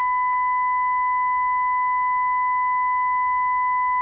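Brüel & Kjær Type 4231 sound calibrator sounding its steady 1 kHz reference tone at 95.2 dB, with faint overtones, fitted to a head simulator's ear to calibrate the ear microphone's sensitivity.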